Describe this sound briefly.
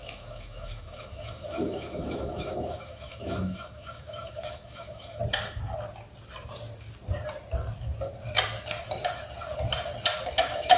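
Wire whisk beating a thin crêpe batter in a glass bowl: faint rapid ticking of the wires.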